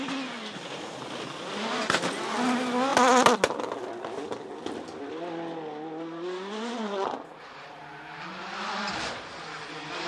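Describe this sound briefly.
Audi S1 RX quattro rallycross engines, turbocharged 2.0-litre four-cylinders, revving hard and rising and falling over and over, with sharp bangs and pops from the anti-lag system.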